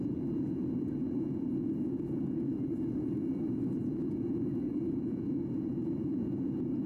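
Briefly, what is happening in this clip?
Steady in-flight cabin noise of a Boeing 737-800 heard from a window seat: an even, unbroken rumble of engine and airflow, strongest in the low-mid range, with a faint high steady tone.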